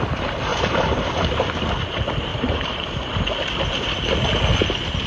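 Wind buffeting the microphone in a steady low rumble, with water splashing and sloshing as two dogs wade through a shallow pond.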